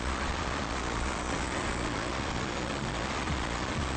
Rijeka Kawasaki Park Pecine Lenac